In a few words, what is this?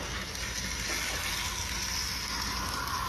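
model train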